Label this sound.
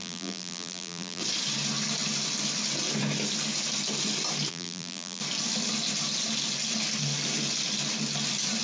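water tap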